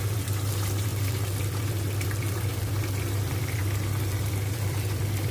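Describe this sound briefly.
Marinated squid and its sauce sizzling and bubbling in a hot wok as it is added, a steady frying hiss with light crackling, over a constant low hum.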